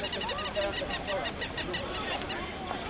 Zakopane, Krupówki, Pieski Szczekające/Barking Puppy Toys
Zakopane, Poland, 20 July 2011, ~14:00